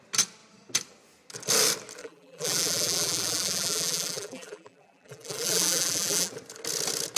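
Sansei SA-M8750-64/D4 direct-drive twin-needle industrial lockstitch machine sewing heavy fabric. It runs in two spells of about two seconds and one second, after a couple of sharp clicks, and gives a few short bursts of stitches near the end.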